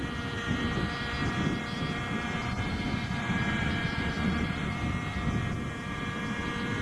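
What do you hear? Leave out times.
Radio-controlled 550-size NOTAR model helicopter in flight: its engine runs with a steady whine over the rush of the rotor.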